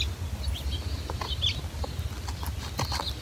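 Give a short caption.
A flint shard scraping and shaving a mullein spindle.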